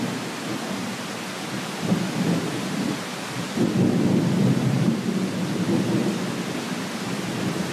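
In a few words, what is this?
thunderstorm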